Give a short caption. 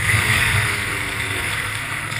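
Snowmobile running at high speed, its engine and rushing noise loud on a helmet-mounted camera.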